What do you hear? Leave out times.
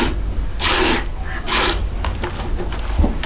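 A cow being milked by hand into a pail.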